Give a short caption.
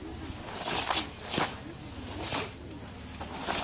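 Sharp swishing snaps of a karate uniform (gi) cracking with fast punches and kicks during a kata. There are about eight, in irregular clusters of one to three.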